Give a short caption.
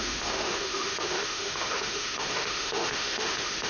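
Steady sizzling hiss of food cooking on the stove.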